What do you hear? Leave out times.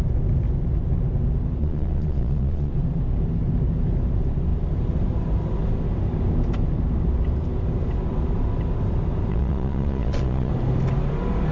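Car driving at road speed, heard from inside the cabin: a steady low rumble of tyres and engine.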